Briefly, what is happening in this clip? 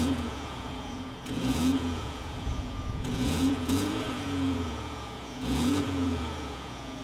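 Exhaust of a 2020 BMW X2 xDrive28i with a 2.0-litre turbocharged four-cylinder engine.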